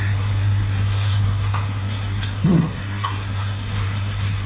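A man eating noodle soup from a glass bowl: a few faint small clicks of a fork and eating, and one short murmured 'mm' about two and a half seconds in. A steady low hum runs underneath.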